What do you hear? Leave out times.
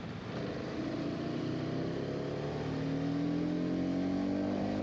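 Hero Karizma XMR 210's single-cylinder, liquid-cooled 210cc engine pulling under acceleration, its note climbing in pitch and dropping back at each upshift, over steady wind and road noise.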